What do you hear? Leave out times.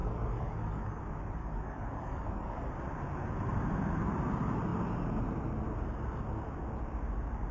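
Road traffic: double-decker buses and cars driving past close by, with engine rumble and tyre noise swelling and fading as each vehicle passes.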